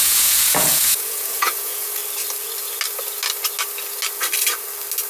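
Salmon fillet searing in butter in a frying pan: a steady sizzle for about the first second, then quieter, with scattered sharp pops and crackles from the hot fat.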